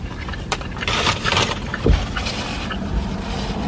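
A person chewing a bite of burger with closed-mouth clicks and smacks, a few short rustles about a second in, and a dull thump just after two seconds.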